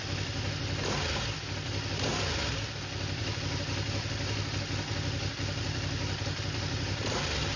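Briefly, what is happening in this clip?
Ducati Panigale V2's 955 cc L-twin running loud through an aftermarket exhaust.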